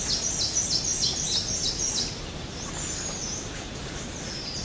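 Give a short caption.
Forest birds calling and singing, many short chirps and whistles over a steady outdoor background hiss.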